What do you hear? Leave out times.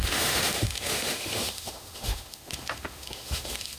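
Rustling and scattered knocks of a phone being handled and carried in the dark, with cloth brushing over the microphone.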